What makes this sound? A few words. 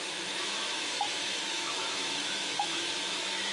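dripping water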